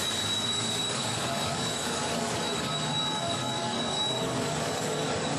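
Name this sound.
race truck engines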